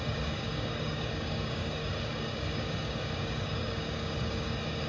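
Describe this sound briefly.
Steady machine hum with a faint high whine over a hiss.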